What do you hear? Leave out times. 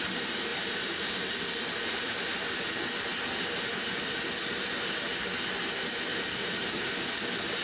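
Hair dryer blowing steadily on a long-haired chihuahua's fur.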